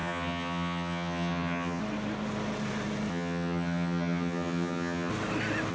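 Riding lawn mower's engine running steadily with an even hum as it drives across the lawn, its blades cutting the grass.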